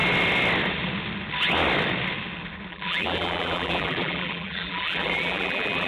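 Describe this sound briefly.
Radio-control model airplane's motor and propeller, heard close from the plane's onboard camera. It is throttled up in a string of short bursts with a whine that rises and falls, cutting back between them.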